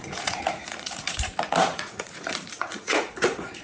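Handling noises at a kitchen counter: light rustling with scattered small clicks and knocks, the sharpest a little under two seconds in and another about three seconds in.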